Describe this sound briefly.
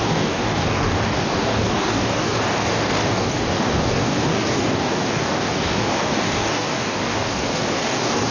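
Ocean surf breaking and washing over a rocky beach.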